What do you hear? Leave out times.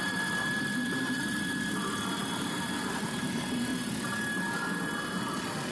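Scale radio-controlled model helicopter flying, its drivetrain and rotor giving a steady high whine.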